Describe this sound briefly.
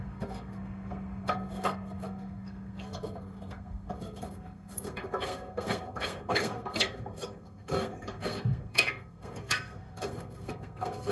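Hand wrench working a nut on the rear lift of a 1966 Cub Cadet 102.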